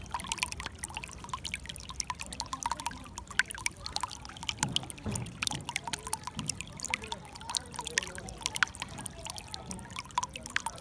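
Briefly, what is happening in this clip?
Shallow water trickling and splashing over stones: a steady gurgle full of many small splashes.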